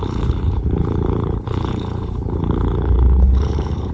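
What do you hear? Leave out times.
Domestic cat purring close up, a steady low purr that pulses evenly with its breathing.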